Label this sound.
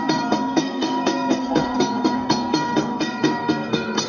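crossing bell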